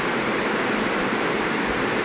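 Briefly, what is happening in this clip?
Steady, even hiss of a kadhai of sugar syrup heating on a gas stove, the syrup just starting to simmer.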